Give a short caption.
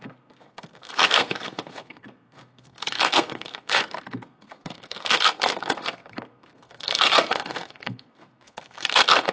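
AFLW TeamCoach trading card packs being torn open one after another.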